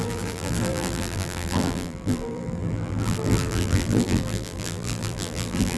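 A wide paintbrush scrubbing white acrylic paint across a stretched canvas in repeated back-and-forth strokes, a rubbing, scraping sound.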